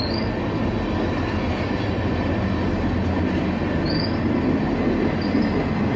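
Tank cars of a slow-moving freight train rolling past close by: a steady rumble of steel wheels on rail, with a few brief high squeaks.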